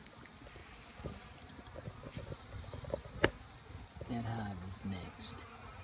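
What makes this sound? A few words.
honey bee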